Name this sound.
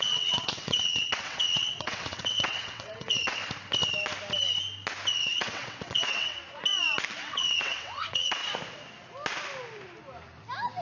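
fireworks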